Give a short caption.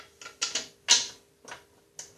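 Irregular small metallic clicks and clinks of bolts and metal parts being handled and hand-started into a Snapper rear-engine rider mower's drive housing, with a few louder rattles along the way. A faint steady hum sits underneath.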